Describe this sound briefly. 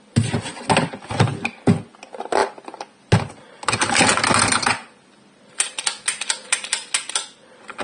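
Hard plastic clicking, tapping and rattling as hands open a clear plastic box and handle the plastic pieces of a toy doctor set.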